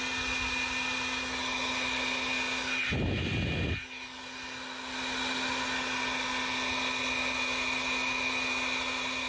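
Handheld Milwaukee electric heat gun running steadily, its fan blowing hot air to shrink heat-shrink spade connectors on the wiring. A brief louder rumble comes about two and a half seconds in, and the sound starts to fade near the end.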